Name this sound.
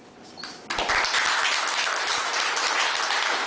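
applause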